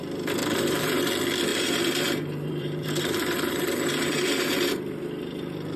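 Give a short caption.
Wood lathe running with a steady motor hum while a hand-held turning tool scrapes and cuts the spinning wooden grip blank in repeated passes. Each pass brings a burst of scraping.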